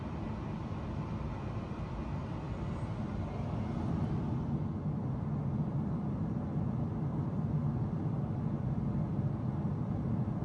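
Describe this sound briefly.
Steady low cabin noise of a Boeing 777-300ER at cruise: the hum of its GE90 engines and the rush of air past the fuselage.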